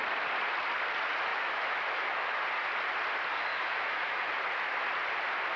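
Large theater audience applauding, a dense, steady clapping.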